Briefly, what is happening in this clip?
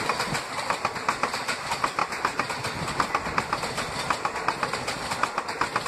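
Passenger coaches of an express train passing close by at speed, their wheels clattering steadily over the rail joints.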